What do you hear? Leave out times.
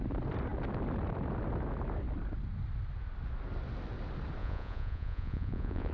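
Wind buffeting the microphone of a camera held out of a moving car's window, a steady heavy rumble with road noise underneath.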